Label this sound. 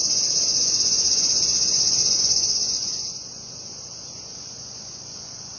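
insects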